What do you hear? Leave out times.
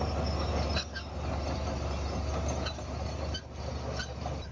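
Heavy diesel engines of earthmoving machinery, a dump truck and a bulldozer, running steadily under load, with a deep rumble and a few short high squeaks.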